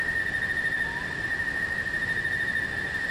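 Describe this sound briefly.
Nature ambience: insects trilling in one steady high pitch, with a few faint wavering bird-like calls.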